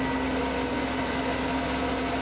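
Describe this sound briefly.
Steady drone of an intermediate copper wire drawing machine with online annealer running, heard at its electrical control cabinet, with a constant hum of several pitches over a low rumble.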